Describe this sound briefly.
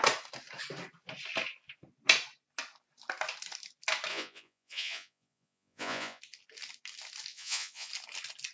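Hands tearing and crinkling the clear plastic wrap off a sealed box of trading cards and opening the box.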